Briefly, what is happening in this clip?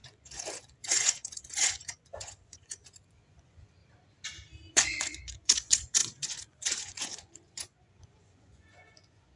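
Small plastic toys clicking and clattering against one another as hands rummage through a pile of them, in three spells of rapid clatter with quieter gaps between.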